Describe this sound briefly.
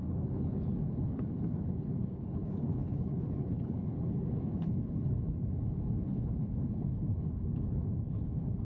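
Steady rumble of an airliner in flight heard from inside the passenger cabin on descent: engine and airflow noise.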